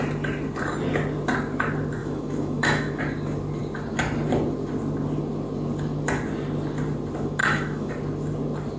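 A metal spoon stirring dry ground spices in a small ceramic bowl: light, irregular clinks and scrapes of spoon on bowl. A low steady hum runs underneath.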